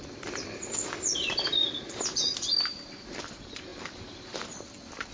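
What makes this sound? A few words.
footsteps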